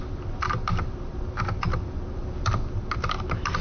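Calculator buttons being pressed to key in a calculation: about a dozen short plastic clicks at an irregular pace, some in quick pairs.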